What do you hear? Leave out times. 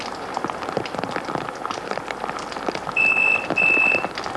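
Rain falling into puddles and dripping, a steady patter of many separate drops.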